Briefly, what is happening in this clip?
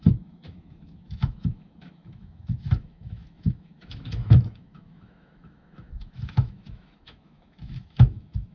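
A flathead screwdriver prying copper windings out of the slots of a ceiling fan motor's stator: irregular metallic clicks, scrapes and knocks, a dozen or so.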